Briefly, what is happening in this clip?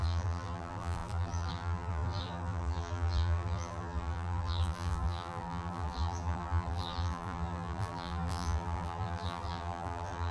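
Savannah cat meowing.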